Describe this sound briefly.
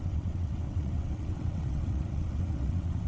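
1949 Ferguson tractor's four-cylinder engine running steadily as the tractor is driven.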